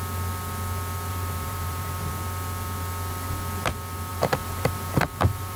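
Steady electrical mains hum, with a cluster of about six short, sharp plastic crinkles and snaps over the last two seconds as a bag of shredded cheese is tugged at and struggled open.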